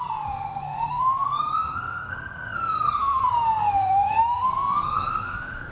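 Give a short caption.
Emergency-vehicle siren in a slow wail.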